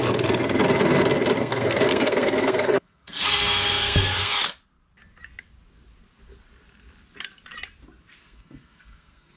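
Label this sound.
drill press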